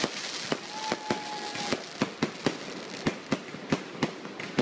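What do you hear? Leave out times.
Fireworks display.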